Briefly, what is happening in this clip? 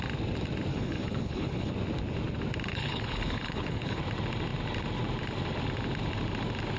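Motorcycle engine running while riding, with steady wind rumble on a bike-mounted action camera's microphone.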